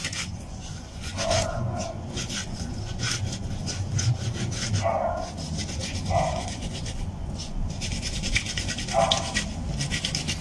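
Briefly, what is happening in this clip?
Hands rubbing and rolling salt-coated okra pods back and forth on a wooden chopping board: a continuous gritty scrubbing of many quick strokes, the salt scouring off the pods' fine hairs.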